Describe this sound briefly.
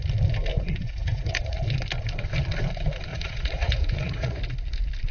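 Underwater sound picked up by a GoPro in its housing: a steady low rumble of water moving around the camera as the diver swims, with many scattered crackling clicks over it.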